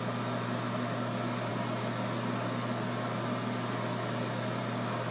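Corded electric hair clippers running with a steady, even buzz as they are passed over the scalp to take off the last short hair.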